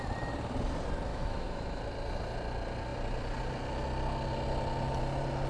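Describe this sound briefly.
BMW G310 GS's single-cylinder engine pulling hard under throttle from the rider's seat, with wind rushing over the microphone.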